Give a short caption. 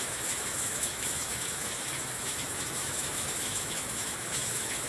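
Heavy rain falling steadily.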